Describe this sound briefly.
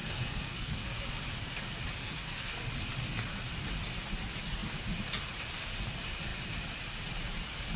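A steady, high-pitched chorus of night insects, unbroken throughout, over a constant low rumble.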